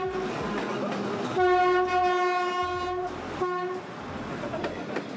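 Diesel locomotive's horn sounding over the rumble and clatter of the passing train: a short blast at the start, a long loud blast from about one and a half seconds in lasting nearly two seconds, and a brief toot near the four-second mark.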